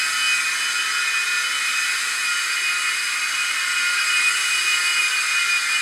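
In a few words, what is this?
RC helicopter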